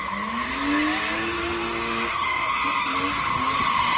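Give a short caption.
Gymkhana car engines revving hard with tyres squealing as the cars slide around cones.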